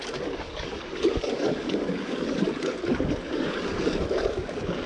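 Water splashing and lapping among shoreline rocks, with wind buffeting the microphone.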